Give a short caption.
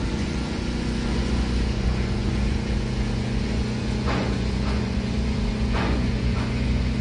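Steady drone of an engine running without letting up.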